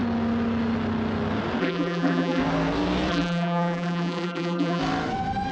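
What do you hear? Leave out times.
Motor and engine sound at a drag strip.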